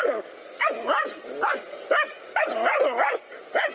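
Dogs barking at a snake they are confronting: a rapid, continuing run of sharp barks, about two a second.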